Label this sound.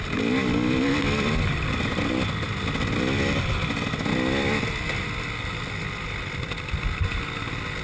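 dirt bike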